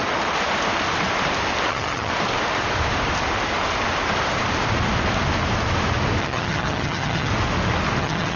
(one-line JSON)
{"title": "Ascolto il tuo cuore, città. I listen to your heart, city. Several chapters **SCROLL DOWN FOR ALL RECORDINGS** - Night on terrace storm under umbrella", "date": "2020-08-24 02:17:00", "description": "\"Night on terrace storm under umbrella\" Soundscape\nChapter VXXVII of Ascolto il tuo cuore, città, I listen to your heart, city\nMonday, August 24stth 2020. Fixed position on an internal terrace at San Salvario district Turin, five months and fourteen days after the first soundwalk (March 10th) during the night of closure by the law of all the public places due to the epidemic of COVID19.\nStart at 02:17 a.m. end at 02:36 a.m. duration of recording 18'57''.", "latitude": "45.06", "longitude": "7.69", "altitude": "245", "timezone": "Europe/Rome"}